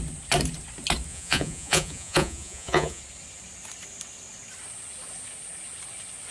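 Small hatchet chopping chips off a block of old, resin-filled pine: about eight quick, sharp blows at roughly two a second, stopping about three seconds in.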